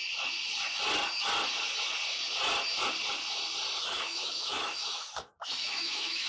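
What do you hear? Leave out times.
Cordless drill spinning a wire wheel against the rusty metal rim of a clothes dryer panel, scrubbing off rust.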